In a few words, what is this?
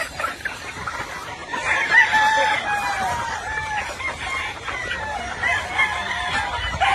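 rooster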